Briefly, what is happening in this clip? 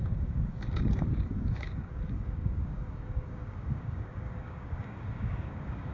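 Uneven low rumble of wind and handling noise on the microphone of a 360 camera being carried.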